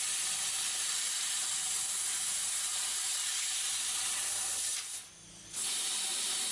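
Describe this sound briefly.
Dragon CNC DLM-1390 CO2 laser cutting machine cutting steel sheet: a loud, steady hiss of the assist gas jetting from the cutting nozzle.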